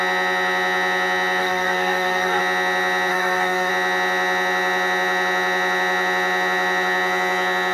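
Husky shop air compressor running steadily with an even, unchanging drone as it pumps up its tank, on a newly replaced pressure switch.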